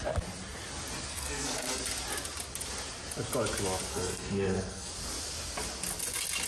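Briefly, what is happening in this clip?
Light metal clinks and scrapes from steel gear parts being worked by hand inside a Chieftain tank gearbox casing.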